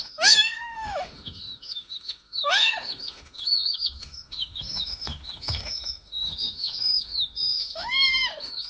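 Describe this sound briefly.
Baby chicks peeping without pause in quick, high chirps.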